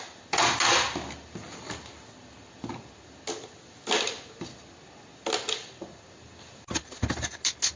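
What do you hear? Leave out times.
Hand tools dismantling fluorescent light fittings: a screwdriver and pliers prying at the sheet-metal trays and plastic lamp holders, giving rapid, irregular clicks, taps and scrapes of metal on metal.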